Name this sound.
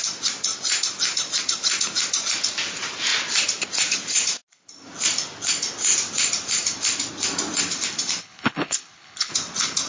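clippers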